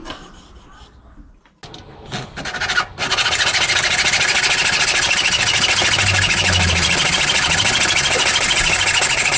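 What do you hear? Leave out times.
Hand hacksaw cutting steel angle iron.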